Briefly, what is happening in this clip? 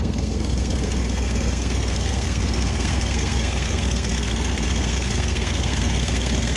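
Pickup plow truck's engine idling steadily, heard from the open engine bay.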